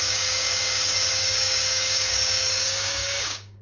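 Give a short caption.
Makita 18V cordless drill boring a hole into a milling machine's cast-iron column. The motor runs at a steady whine in three long runs with short pauses between them, and its pitch rises slightly just before each stop.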